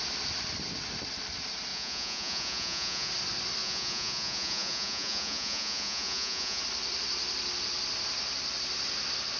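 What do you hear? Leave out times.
Tadano mobile crane's diesel engine running steadily while it hoists a precast concrete block, with a constant high hiss over the engine note.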